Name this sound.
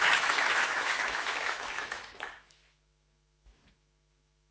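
applause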